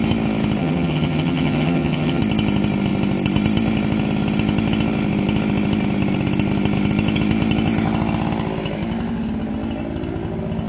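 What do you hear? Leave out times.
Chainsaw idling.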